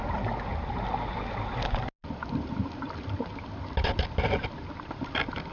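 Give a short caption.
Muffled underwater ambience from a dive camera: a steady low hum and water noise with scattered clicks and bubbling from scuba divers' exhaled air, changing abruptly at several edits.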